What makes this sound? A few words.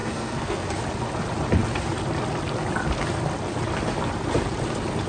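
boiling pot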